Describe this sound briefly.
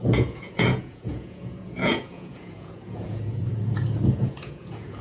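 Close-up mouth sounds of a man chewing a soft bread-bun snack.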